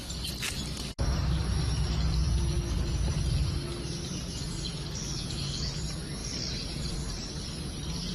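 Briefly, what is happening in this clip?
Outdoor ambience of insects chirping steadily, with a repeating high pulse over a low rumble.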